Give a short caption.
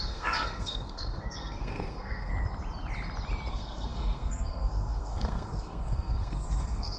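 Woodland birds calling and singing, with several louder calls standing out.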